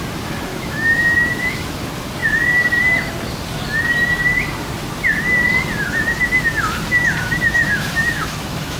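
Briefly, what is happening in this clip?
A series of clear whistled notes.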